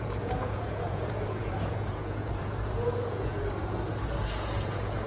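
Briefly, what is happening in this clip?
Pieces of besan and potato batter frying in hot ghee in a shallow pan: a steady sizzle.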